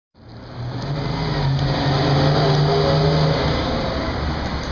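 City street traffic, with a vehicle engine humming steadily for a few seconds over the general road noise. It begins abruptly just after the start.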